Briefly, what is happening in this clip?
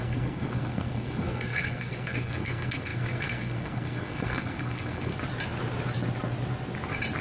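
Toy poodle eating from a bowl: faint crunching and scattered clicks of food and muzzle against the bowl, coming in small clusters.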